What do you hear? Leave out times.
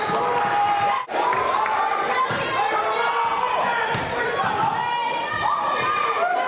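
Live basketball game sound in a large gym.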